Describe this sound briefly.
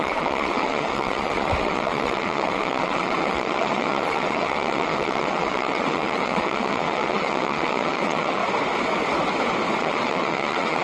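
Shallow snowmelt creek flowing over rocks: a steady, even sound of running water.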